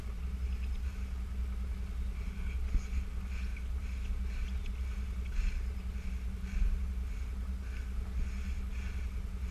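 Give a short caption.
Steady low wind rumble buffeting a runner's body-worn action-camera microphone during a run across open grass.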